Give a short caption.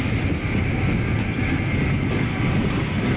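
Canadian Pacific freight train's covered hopper cars rolling past, loud and steady, with the steel wheels clicking over the rail joints.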